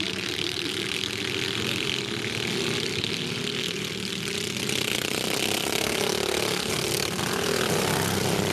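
A pack of racing ride-on lawn mowers running at full throttle as they pass close by, several small engines droning together, their pitches wavering as the pack goes by.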